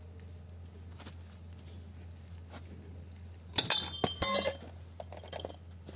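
The square drive of a socket wrench snapping under a pipe cheater bar on a seized wheel nut: a burst of sharp metallic clinks and ringing about three and a half seconds in, lasting about a second, as the steel gives way and the tool and pipe clatter.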